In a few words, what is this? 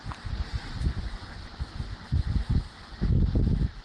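wind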